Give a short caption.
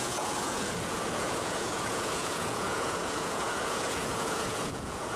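Kintetsu 21000-series Urban Liner electric limited-express train passing close by, with the steady running noise of its wheels on the rails.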